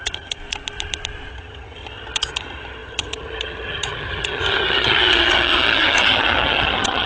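Turbine of a radio-controlled Boomerang Sprint model jet in flight. A steady whine drops in pitch during the second half as the jet passes, while a rushing roar swells and peaks near the end.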